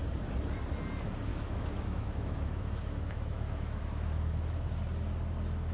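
Passenger motor ship's engine running with a steady low drone as the boat pulls away from the landing stage, with water churning and wind on the microphone.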